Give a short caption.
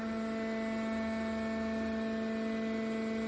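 Hydraulic power unit of a scrap-metal baling press running: a steady, loud hum from the electric motor and hydraulic pump.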